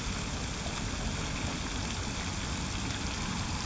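Steady rushing outdoor noise with a flickering low rumble, even and unchanging, with no distinct events.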